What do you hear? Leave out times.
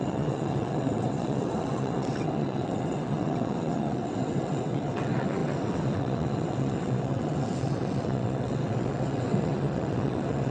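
Stainless steel pot of ramen at a hard boil: a steady, loud rushing and bubbling.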